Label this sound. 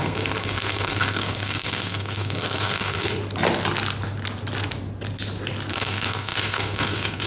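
snack wrapper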